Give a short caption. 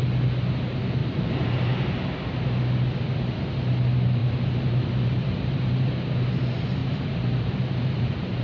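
Steady low hum over a rushing noise from the machinery of an Amazon robotic warehouse, where drive robots carry yellow shelving pods across the floor.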